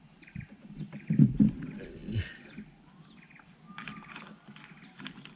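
Hollow knocks and thuds from gear being handled in a small wooden boat, loudest about one and a half seconds in, with a second knock soon after. Birds chirp in the background.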